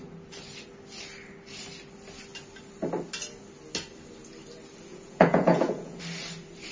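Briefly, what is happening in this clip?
Flour being mixed by hand in a stainless steel bowl: soft scraping and rubbing, with irregular knocks and clinks against the metal bowl.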